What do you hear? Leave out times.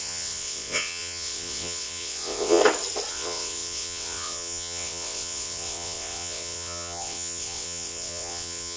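Potatoes, peas and tomatoes frying with a steady sizzle in oil in a metal pot. A metal slotted spoon stirs them, scraping and clinking against the pot.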